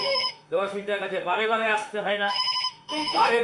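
A telephone ringing in two short trilled bursts, one at the start and one about two and a half seconds in, under a man talking.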